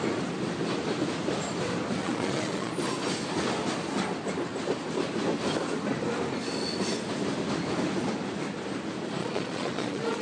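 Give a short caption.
Freight train of covered hoppers and tank cars rolling past close by: a steady rumble of steel wheels on rail with clickety-clack over the joints and faint wheel squeal.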